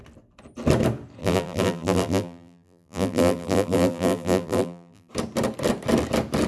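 Hand ratchet clicking in rapid runs as it is worked back and forth on a rusted-in nut and bolt on a fuel-tank strap, trying to break it loose. About four bursts of fast clicking with short pauses between strokes.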